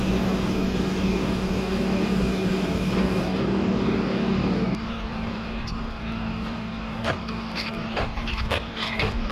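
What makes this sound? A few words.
tow truck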